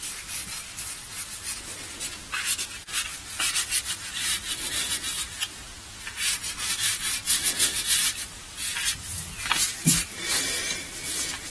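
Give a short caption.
Wax crayon rubbed quickly back and forth on drawing paper, faint scratchy strokes coming in bunches with short pauses between.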